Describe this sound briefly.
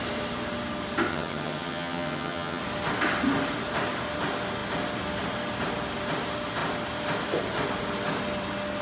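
Hydraulic injection moulding machine cycling.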